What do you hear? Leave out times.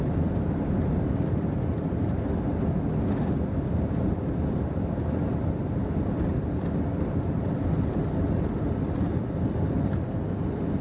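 Steady cabin rumble of a Boeing 737-300 with its CFM56-3 turbofans at taxi power, heard from a window seat over the wing as the airliner taxis.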